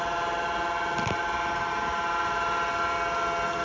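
Apple Lisa 2/10 computer running with its 10 MB hard drive: a steady hum made of several steady tones, with a single click about a second in.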